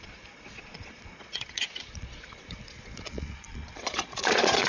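Small toy vehicles clicking against each other in a plastic bucket as a hand rummages through them, then a louder clatter lasting about half a second near the end.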